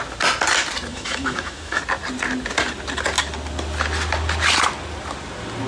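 Small cardboard product box being handled and opened by hand: a few sharp taps and clicks, the loudest about half a second in, and a short papery rustle near the fifth second.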